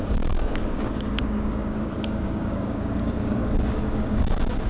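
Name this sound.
bus engine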